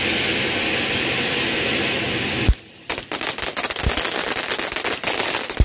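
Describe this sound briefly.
A Taco Tuesday ground fountain firework hissing steadily.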